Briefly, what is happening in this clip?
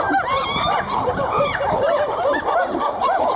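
A group of chimpanzees calling: many short, overlapping hoots and barks, each rising and falling in pitch, in a dense chorus.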